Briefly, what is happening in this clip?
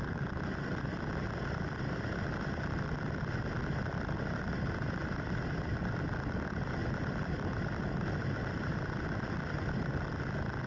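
Vehicle travelling at highway speed: a steady engine drone with wind and road noise, a constant low hum under a steady hiss that does not change.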